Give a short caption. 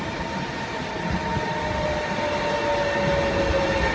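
Trenitalia Jazz electric multiple unit on the Leonardo Express, approaching and getting louder.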